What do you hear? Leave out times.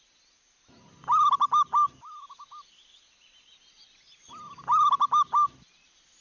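Zebra dove cooing.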